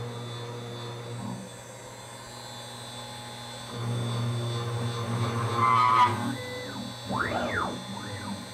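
CNC router spindle running with a steady high whine while a center drill spot-drills a thick aluminium plate, with a short squeal from the cut about five and a half seconds in. Then the axis motors whine up and down in pitch twice as the machine moves.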